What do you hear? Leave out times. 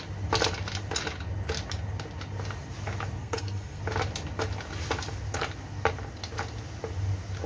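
Sea snail shells clicking and clattering against each other and the wok as they are stirred with a wooden spatula in simmering sauce, over a steady low hum.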